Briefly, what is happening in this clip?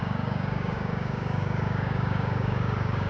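Ride-on lawn mower engine running steadily as the mower drives across the lawn.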